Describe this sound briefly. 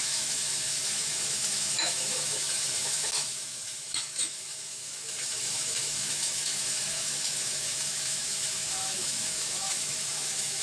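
Small boneless chicken pieces sizzling steadily in oil in a pan, with sharp clicks of eggs being cracked against a bowl's rim.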